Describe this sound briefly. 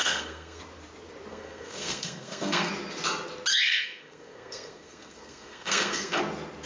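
Green-naped lorikeet moving about a wire cage perch, with scattered light clicks and rattles.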